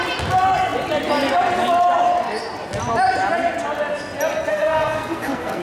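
A basketball bouncing on a hardwood gym floor, with players, coaches and spectators calling out in the echoing gymnasium.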